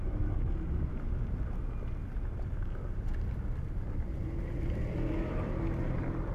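Street traffic with a low wind rumble on the microphone; a vehicle engine drones more clearly near the end.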